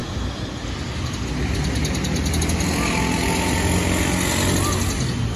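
Low engine rumble of a passing motor vehicle, swelling over the middle seconds and easing off near the end.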